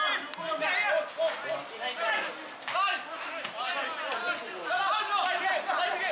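Men's voices shouting and calling out during play in a Gaelic football match, several loud calls overlapping, with no clear words.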